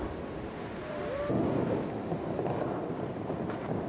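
Tall water jets of a large outdoor fountain spraying up and falling back onto the lake: a steady rushing, rain-like hiss of water.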